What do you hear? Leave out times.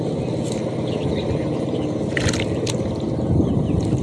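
River water lapping and sloshing around a man standing in it as he works fish out of a wet nylon cast net, with a steady low hum underneath and a few faint light clicks.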